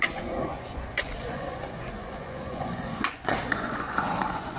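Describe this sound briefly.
Skateboard wheels rolling on a concrete skatepark surface, with a series of sharp clacks and knocks of the board against the ground.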